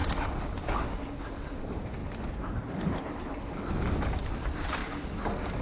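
Mountain bike riding fast down a dirt trail: wind rushing over the action camera's microphone, tyres scrubbing through loose dirt through the berms, and the bike rattling with scattered clicks and knocks.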